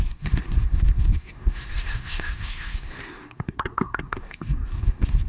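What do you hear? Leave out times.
ASMR hand sounds: hands rubbing and moving right against a sensitive microphone, giving dense low rustling with many small crackles.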